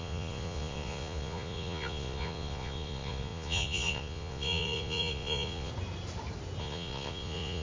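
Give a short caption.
Road traffic rumbling, with a vehicle horn honking.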